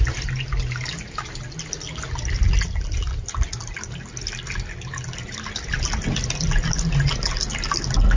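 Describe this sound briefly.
Water dripping and trickling into a garden goldfish pond, faint and continuous.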